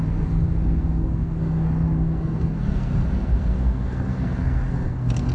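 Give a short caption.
A car engine idling steadily, a low even hum that shifts pitch slightly a couple of times.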